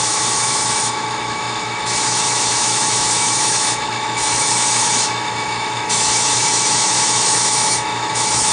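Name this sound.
airbrush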